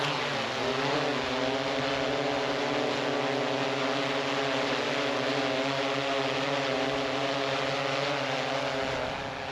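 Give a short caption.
DJI Matrice 30T quadcopter's motors and propellers spin up suddenly.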